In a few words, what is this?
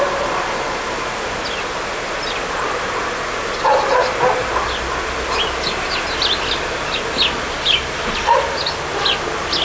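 songbirds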